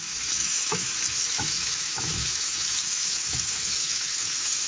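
Sliced vegetables (broccoli, carrots, onion) sizzling in a hot frying pan while a wooden spatula stirs them. The sizzle grows louder in the first half-second, and there are four soft knocks of the spatula against the pan.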